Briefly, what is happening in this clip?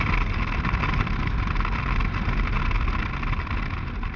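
BMW 135i's turbocharged straight-six under load on a race track lap, mixed with heavy wind and road rush on an exterior-mounted microphone.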